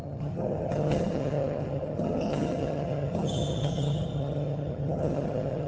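Squash rally: sharp knocks of the ball off rackets and the court walls at irregular intervals, with short high squeaks of court shoes on the wooden floor, in a reverberant hall.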